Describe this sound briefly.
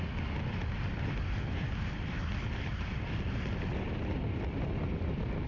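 Steady, loud wind rumble on the microphone of a camera mounted on a road bike racing at about 30 mph, with the rush of tyres on asphalt blended in.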